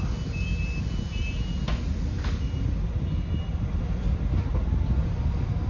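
Sunwin SWB6127EV electric bus on the move: a steady low rumble of the bus running on the road. Short high beeps sound in the first second and a half, two sharp clicks come about half a second apart some two seconds in, and a faint electric motor whine rises near the end.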